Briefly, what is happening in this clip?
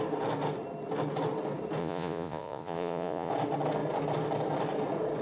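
Brother ScanNCut cutting machine cutting vinyl.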